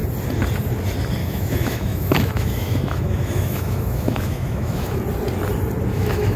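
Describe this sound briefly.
Footsteps of one person walking on pavement partly covered with snow and ice, faint irregular steps over a steady low background rumble.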